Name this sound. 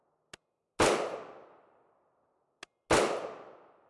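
rifle gunshot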